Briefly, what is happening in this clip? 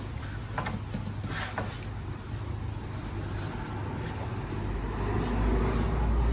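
Kitchen knife cutting a celery stalk on a plastic cutting board: a few scattered sharp taps and crunches over a steady low hum.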